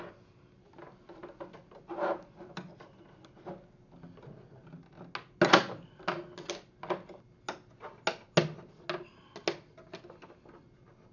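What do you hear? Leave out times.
Plastic vertical louver fins being pried and unsnapped from an air conditioner's horizontal louver.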